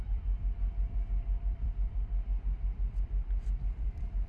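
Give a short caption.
A small boat's engine running steadily underway, a fast, even low pulsing with a haze of water and wind noise above it.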